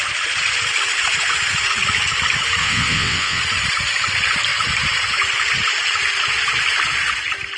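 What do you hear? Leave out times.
A jet of water from a small model water pump's pipe pouring into a shallow pond, a steady splashing trickle.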